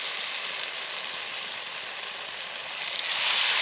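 Beer-battered Spanish mackerel pieces sizzling as they shallow-fry in very hot oil in a pot over a campfire. A steady hiss that swells louder about three seconds in.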